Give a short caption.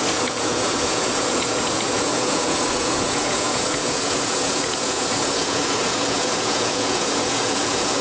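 Kearney & Trecker knee mill running under power, a face mill cutting across the top of a steel railroad rail: a steady whir of spindle and gearing with the hiss of the cutter taking chips.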